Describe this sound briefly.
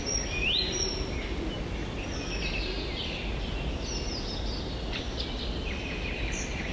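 Several birds chirping and singing over a faint, low outdoor rumble.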